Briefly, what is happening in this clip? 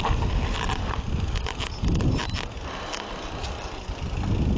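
Mountain bike riding fast down a dirt trail: wind buffeting the microphone over tyre rumble, with frequent knocks and rattles from the bike on the rough ground.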